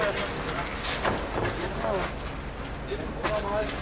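Several men talking and calling out to one another in German while heaving a heavy wooden sculpture, with a couple of short knocks about a second in and near the end.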